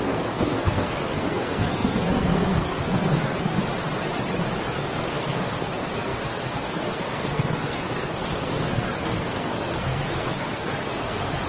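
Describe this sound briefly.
Steady heavy rain hissing evenly, with low rumbles of thunder swelling up a few times.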